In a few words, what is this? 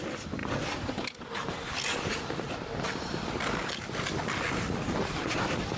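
ice skates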